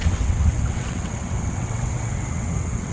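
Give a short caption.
Steady high-pitched chorus of crickets in the woods, over a low rumble of wind on the microphone.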